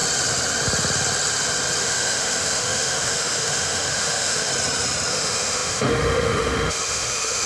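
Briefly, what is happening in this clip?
Cordless drill motor running steadily at speed, spinning a wooden dowel through a dowel-cutting die that shaves it down to a 3/8-inch rod.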